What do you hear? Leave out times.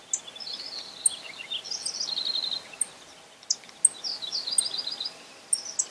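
A small songbird singing faint phrases of quick, high, trilling notes that fall in pitch.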